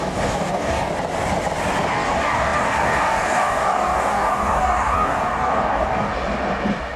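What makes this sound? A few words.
train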